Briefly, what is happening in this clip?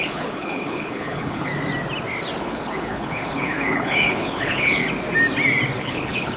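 Small birds chirping and singing, many short calls one after another, over a steady low background noise.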